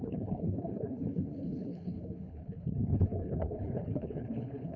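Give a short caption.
Scuba diver breathing through a regulator underwater: a short hiss on each inhale.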